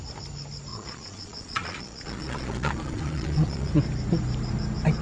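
Insects chirping in a steady, rapid, even pulse. About two seconds in a low hum comes in, and a few short clicks and knocks sound over it.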